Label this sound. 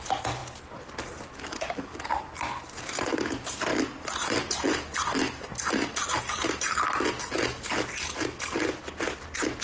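ice chewing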